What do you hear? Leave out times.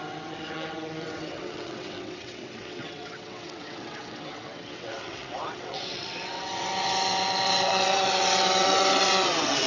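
Large multi-engine RC scale model aircraft flying past, its engines giving a steady drone.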